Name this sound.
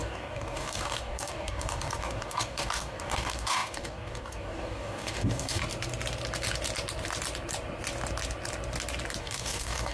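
plastic wrapper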